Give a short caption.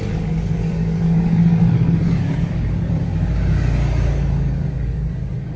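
Slow-moving road traffic heard from inside a car: a steady low engine hum.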